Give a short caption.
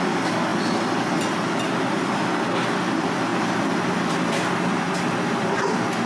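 Steady kitchen background hum with a few light clicks and taps as a knife and a ceramic plate are handled on a plastic cutting board during sashimi slicing.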